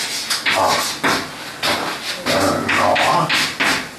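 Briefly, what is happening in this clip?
Chalk writing on a blackboard: a quick, irregular run of sharp taps and short scratches as letters and numbers are written, with a voice murmuring now and then.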